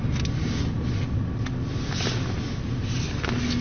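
Steady low rumble of a stationary car, heard from inside the cabin, most likely its engine idling. A few soft ticks and rustles from hands handling papers sit on top of it.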